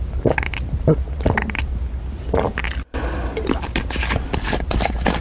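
Close-miked gulps and swallows of a drink from a plastic bottle, a few separate gulps with small wet mouth clicks between them. A brief total dropout comes about three seconds in.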